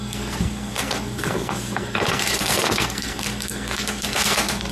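Plastic snack bags crinkling and rustling in short, irregular spells as they are handled.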